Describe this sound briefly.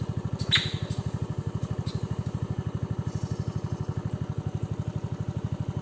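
A motorcycle engine idling steadily with an even low pulse.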